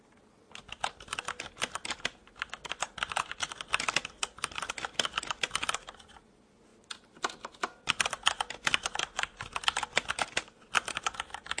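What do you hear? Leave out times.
Typing on a computer keyboard.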